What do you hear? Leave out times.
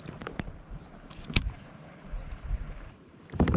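Handling noise from an angler in a kayak working a baitcasting rod and reel.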